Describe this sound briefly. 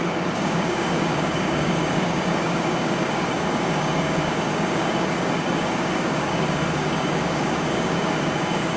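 Steady ventilation noise: an even rushing hiss with a low hum under it and a faint high steady tone, unchanging throughout.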